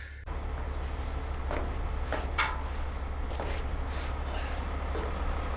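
Truck engine running steadily behind a raised end-dump trailer. A few sharp knocks fall on top of it as someone climbs the trailer's tipped steel bed.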